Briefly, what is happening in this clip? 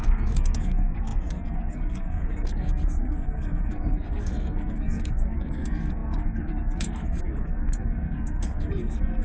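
Cabin noise of an SJ X2000 high-speed train at speed, heard from inside the passenger car.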